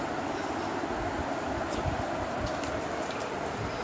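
Steady background hiss with a few faint clicks and rustles from a plastic-sleeved card binder being handled and its page turned.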